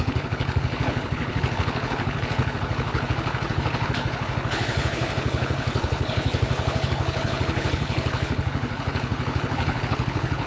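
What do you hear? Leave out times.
Single-cylinder stationary diesel engine running steadily under load as it drives a homemade circular-saw bench by belt. The blade hisses through a hardwood trembesi log, ripping it into planks.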